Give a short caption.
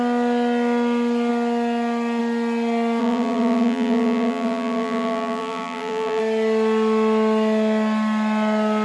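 Air raid siren sounding the 10 pm curfew signal: one long, loud wail with many overtones that slowly falls in pitch.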